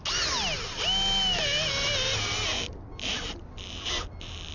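Cordless drill drilling a new hole through the sheet-metal seam of a metal roof. The motor whine drops in pitch as the bit bites, holds with a wavering pitch for about two seconds, then stops and gives way to a few short trigger bursts.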